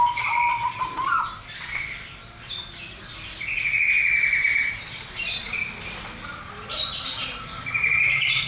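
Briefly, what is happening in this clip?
Caged birds calling: repeated short high chirps and whistles, with three long trilled notes of lower pitch.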